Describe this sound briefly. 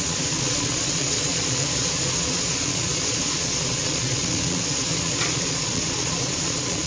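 Octopus, zucchini and cherry tomatoes frying in a pan on a gas hob: a steady sizzling hiss over a constant hum.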